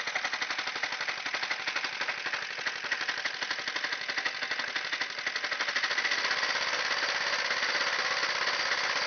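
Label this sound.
lawn mower engine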